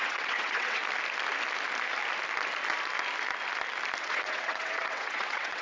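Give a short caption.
Theatre audience applauding steadily, a dense, continuous clapping.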